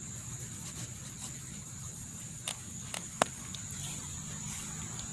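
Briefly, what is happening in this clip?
Steady high-pitched insect chorus.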